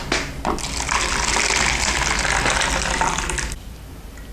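Hot water poured for about three seconds, then stopping sharply, to warm the porcelain gaiwan. A few light porcelain clinks come just before.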